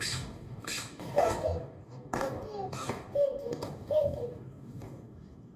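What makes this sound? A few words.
squeaky shoes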